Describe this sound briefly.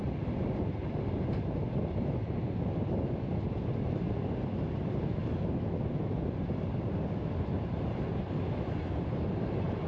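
Passenger train running at speed, heard from inside a carriage: a steady rumble of wheels on the rails.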